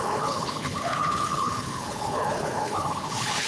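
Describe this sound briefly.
A high, wavering animal call.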